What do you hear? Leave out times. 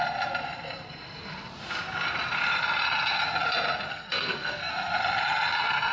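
Metal trays scraped and rubbed against each other as a percussion accompaniment.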